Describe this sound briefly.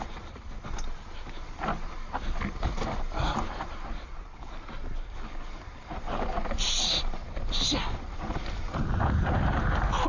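Production Privée Shan No.5 mountain bike descending a rough dirt trail: tyres rolling over dirt and stones, with frequent knocks and rattles from the bike over bumps, and wind rumbling on the action camera's microphone.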